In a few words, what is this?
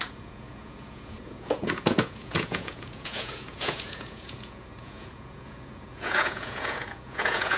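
jigsaw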